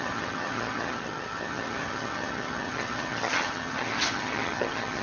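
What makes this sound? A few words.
electrical hum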